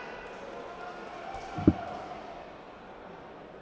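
A steel-tipped dart striking a bristle dartboard once with a short thud, about two seconds in, over the low murmur of a large hall crowd.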